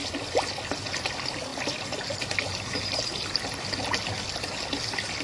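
Water trickling and splashing steadily into a small garden pond, a pump-fed flow, with many small drips and splashes over it.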